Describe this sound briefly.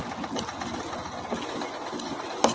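Spoons and forks clinking and scraping against plates at irregular moments while eating, over a steady background whir.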